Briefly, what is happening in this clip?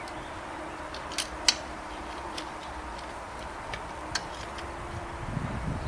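Scattered sharp clicks and knocks from a handmade folding mountain-bike frame being folded by hand, its clamps and hinged frame parts clicking as they are worked.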